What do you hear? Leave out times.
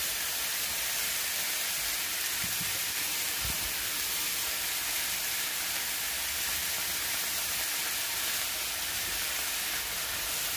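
Food frying in a pan, a steady sizzling hiss with a few faint low knocks.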